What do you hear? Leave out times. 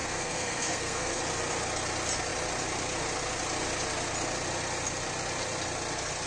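Deutz-Fahr Agromaxx 4055E tractor engine running steadily while pulling a rigid cultivator through dry soil, its ADDC lift sensing in use.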